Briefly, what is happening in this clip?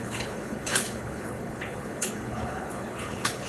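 Eating at the table: a few scattered light clicks of a metal spoon and chopsticks against bowls, over a faint steady low hum.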